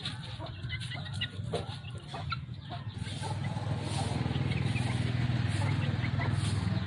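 Chickens clucking in short calls that come every so often, over a steady low hum that grows louder from about three and a half seconds in.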